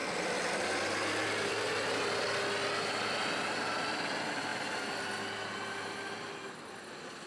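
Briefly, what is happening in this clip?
Bizon Rekord Z058 combine harvester driving past on a road.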